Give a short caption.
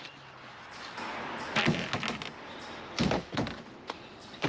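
A series of sharp knocks and clacks with softer thuds among them, about ten at uneven intervals, as kayak camping gear and a two-piece kayak paddle are dropped onto the ground one item at a time.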